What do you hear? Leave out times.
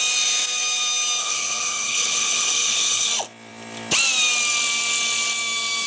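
Cordless electric ratchet running, a steady motor whine whose pitch sags slowly as it backs out an alternator mounting bolt.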